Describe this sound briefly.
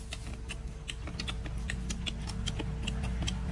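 Close eating sounds: a dense run of small clicks and smacks from chewing and from fingers pulling apart grilled pig head meat.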